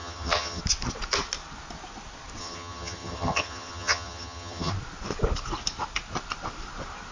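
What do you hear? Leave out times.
Close-up chewing of raw cucumber: irregular wet crunches and mouth clicks.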